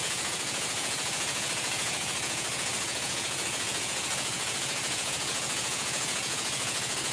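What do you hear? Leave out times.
Band sawmill running and sawing a log into slabs: a steady low drone with a hissing, rasping layer on top.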